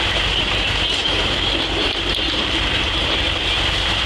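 Cat skid-steer loader's diesel engine running steadily at idle, a continuous low rumble, with a short click a little past two seconds in.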